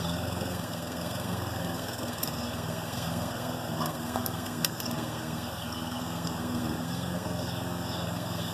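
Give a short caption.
A steady low engine drone in the background, swelling and easing in level, with a few faint light clicks of hands handling wiring and parts in an engine bay.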